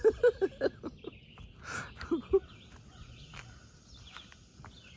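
Birds chirping faintly in the woods, with a quick run of about seven short pitched notes in the first second and two more a little after two seconds in.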